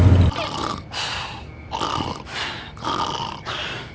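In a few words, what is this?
cat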